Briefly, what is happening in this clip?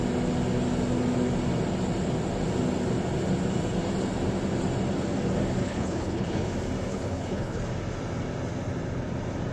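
A Volvo EC950E hydraulic excavator working, its diesel engine running steadily under load.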